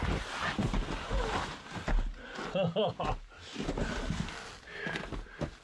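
Jackets and gloves scraping and rubbing on rock walls and boots scuffing as two people squeeze through a narrow rock crevice, with a short voice sound, like an exclamation, about three seconds in.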